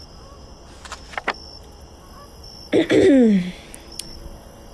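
Steady cricket chirring in the background. About two and a half seconds in comes a short, loud vocal sound that starts sharply and falls in pitch, and there are a few soft clicks.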